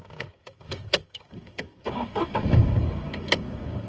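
A few sharp clicks, then about two seconds in the Tata Tigor's engine comes up loudly and carries on running.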